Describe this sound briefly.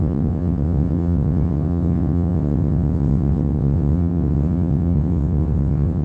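Steady low rumble inside a jet airliner's cabin as it moves along the ground: engine and rolling noise heard from a window seat.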